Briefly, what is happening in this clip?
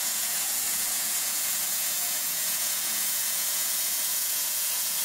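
MIG welding arc running steadily as a wire-feed gun welds a short round tube onto a flat plate.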